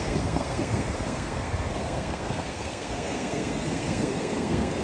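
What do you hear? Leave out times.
Ocean surf breaking and washing up a sandy beach, with wind buffeting the microphone.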